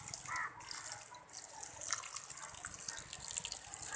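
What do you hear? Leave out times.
Water poured from a watering can onto wet, freshly planted garden soil, trickling and splashing without a break.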